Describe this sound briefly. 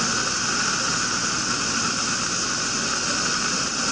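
Dental equipment hissing steadily and loudly, an even rushing noise with no breaks.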